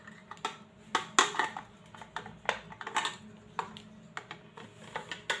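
Irregular light clicks and taps, about a dozen over the few seconds, from a voltage tester being handled against the plastic casing of a prepaid electricity meter.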